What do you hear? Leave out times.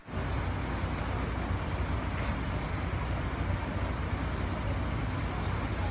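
Steady engine and road rumble of a bus.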